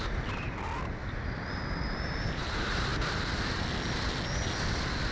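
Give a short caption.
Wind rushing over the tiny microphone of a keychain camera riding on an FPV Cularis RC glider in flight, a loud, steady roar of airflow.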